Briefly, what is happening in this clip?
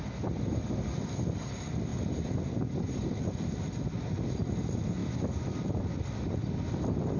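Pakistan Railways HGMU-30 diesel-electric locomotive running at speed, its engine drone mixed with wheels rolling on the rails, heard from alongside the locomotive on the moving train. The noise stays steady throughout, with a faint high whine above it.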